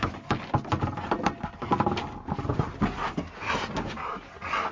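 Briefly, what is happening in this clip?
Dog playing with a noise-making orange toy ball, mouthing it and pushing it around on wooden deck boards, with panting and a continuous, irregular run of knocks and rubbing.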